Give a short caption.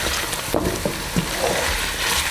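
Chicken pieces sizzling and frying in oil in a metal karahi, stirred with a wooden spatula that scrapes and knocks against the pan at irregular moments: the bhuna stage of frying the meat with its spices.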